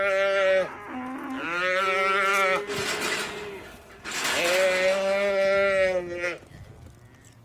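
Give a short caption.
Calf bawling.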